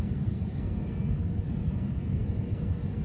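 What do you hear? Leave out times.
Steady cabin noise inside an Airbus A319 on final approach: a low engine and airflow rumble heard from a window seat over the wing, with a faint steady hum above it.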